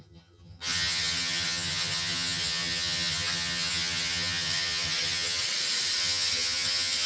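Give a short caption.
Dyson Airwrap Multistyler with a long curling barrel blowing air.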